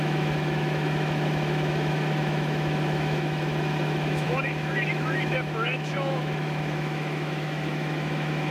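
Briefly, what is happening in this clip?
Thermo King SB-210 trailer refrigeration unit running steadily, its diesel engine and compressor giving a constant deep hum with steady higher tones, the unit cooling strongly.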